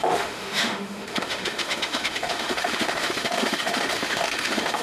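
Metal spoon beating thick walnut and egg-yolk satsivi sauce in a small stainless steel pot, clinking rapidly against the pot several times a second as broth is worked in. One sharper clink just after the start.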